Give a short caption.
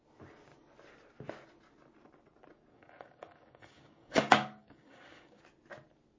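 Cardboard retail packaging being handled and opened.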